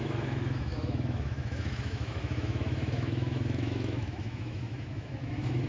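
A motor scooter engine running close by with a steady low hum, easing off a little past the middle and picking up again, with faint crowd voices underneath.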